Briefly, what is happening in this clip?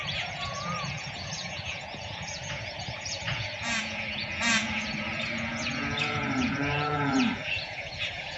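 Several birds chirping and singing together.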